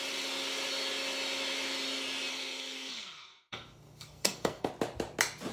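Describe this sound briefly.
Small electric grinder grinding flaxseed.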